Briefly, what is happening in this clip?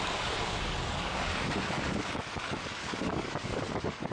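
Car driving through shallow water flowing over a gravel road, heard from inside the cabin: a steady rush of splashing water and tyre noise.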